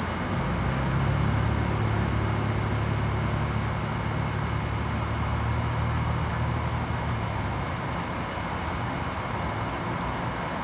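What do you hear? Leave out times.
A chorus of night insects, crickets, trilling steadily in one high pitch.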